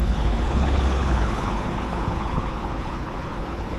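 Road traffic on a city street, with steady low rumble. It swells for a couple of seconds about a second in, as a vehicle goes by.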